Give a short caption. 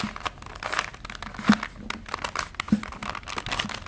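A 3x3 Rubik's Cube being turned by hand in quick repeated moves, the same four-turn sequence over and over: rapid plastic clicking and clacking as the layers snap round.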